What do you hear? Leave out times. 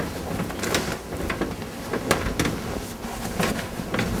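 Bedclothes rustling and shifting, with irregular soft clicks, knocks and scrapes scattered through it.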